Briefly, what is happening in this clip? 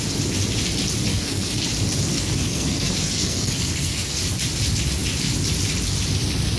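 Steady rain falling with thunder rumbling low beneath it.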